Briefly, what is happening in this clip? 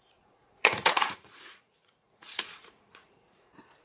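Cat food bowls being set down on a plastic tray.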